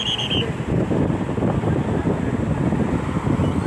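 A short, high whistle near the start, then a rough, steady outdoor din of a running Caterpillar 950E wheel loader mixed with wind on the microphone.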